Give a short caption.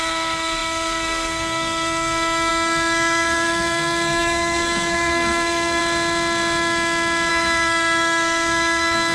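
Spyhawk RC plane's electric motor and propeller running at a steady high whine, heard close up through the keychain camera's microphone on the airframe, with a low wind rush underneath.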